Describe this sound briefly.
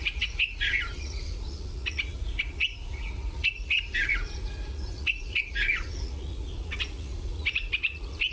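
Recorded red-vented bulbul calling.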